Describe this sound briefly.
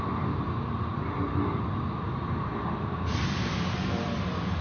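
Automatic tunnel car wash machinery running steadily, a low hum with water splashing.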